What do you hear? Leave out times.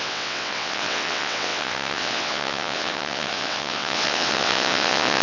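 Waves washing on a beach.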